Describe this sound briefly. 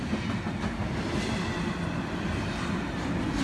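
Intermodal freight cars of a long train rolling steadily past at speed. The wheels give repeated clacks over the rail joints above a continuous rumble.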